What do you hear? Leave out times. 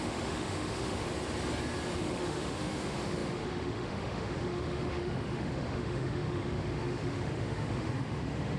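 Loud, steady din of a 2000 HP SCR electric drilling rig's drawworks and floor machinery running while pipe is run down into the hole.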